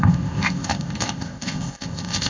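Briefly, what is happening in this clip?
Trading cards and a foil pack wrapper being handled.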